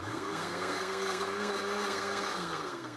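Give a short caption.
Kitchen blender switched on with a click.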